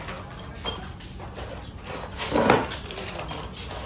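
Hand tools clicking and knocking against metal while engine mounting bolts are fitted, with a louder, longer scraping noise about two and a half seconds in.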